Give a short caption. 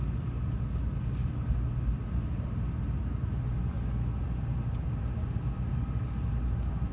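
Steady low hum inside a 700 Series Rail Star Shinkansen car standing at a station, with a faint steady tone and a few light clicks.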